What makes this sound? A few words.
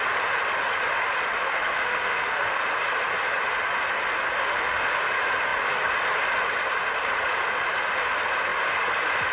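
audience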